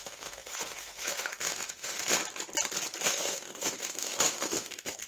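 Clear plastic packets of diamond painting drills crinkling as they are picked up and handled, with irregular crackles throughout.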